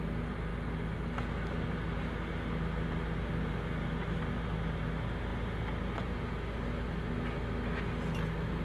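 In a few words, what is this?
hand tools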